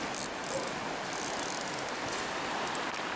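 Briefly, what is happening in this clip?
Shallow river water running over a stony bed: a steady rushing hiss, with a few scattered faint clicks.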